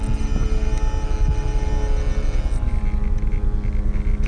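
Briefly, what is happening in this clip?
Steady mechanical hum of the R/C helicopter's motor, picked up close by the onboard camera.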